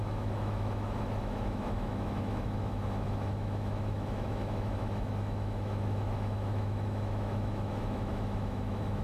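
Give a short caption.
Cessna 182's six-cylinder piston engine and propeller running steadily in flight.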